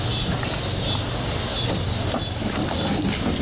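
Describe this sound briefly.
A steady high hiss throughout.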